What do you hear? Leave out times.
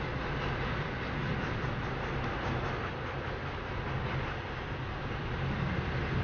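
Double-stack container freight train rolling past, a steady rumble with irregular clicks and clatter of wheels on the rails.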